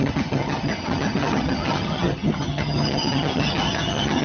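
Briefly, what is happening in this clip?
Indian Railways LHB passenger coaches rolling past, their wheels clicking steadily over the rail joints.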